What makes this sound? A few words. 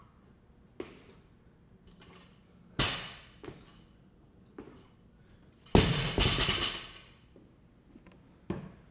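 barbell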